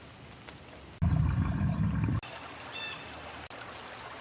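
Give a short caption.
Nature sound samples auditioned one after another.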